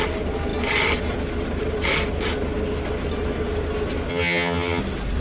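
A person slurping instant udon noodles from a cup, five short slurps, over a steady low hum.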